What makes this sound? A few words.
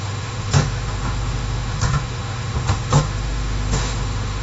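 laptop keyboard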